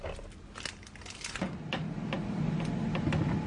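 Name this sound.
plastic wrapper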